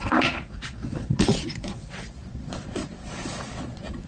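Handling noises as packaging and a drive are moved by hand: a sharp knock about half a second in, a softer one about a second later, light rustling, and a short click near the end.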